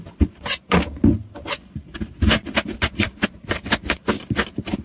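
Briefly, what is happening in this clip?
A kitchen knife slicing an apple on a hard white surface.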